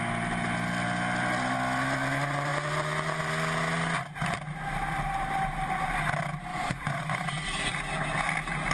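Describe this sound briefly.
1987 Ducati TT1's V-twin race engine at high revs, heard onboard. Its pitch rises and falls with a couple of sharp dips.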